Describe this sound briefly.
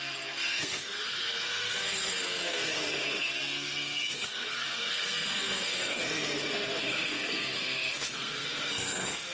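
Handheld angle grinder with a cutting disc cutting through the edge of a wooden board panel. The motor's whine drops in pitch each time the disc bites into the wood and climbs back as the cut is eased, over and over.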